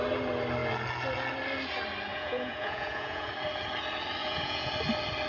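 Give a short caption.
New Holland 8060 combine harvester running as it cuts rice: a loud, steady, many-toned machine drone.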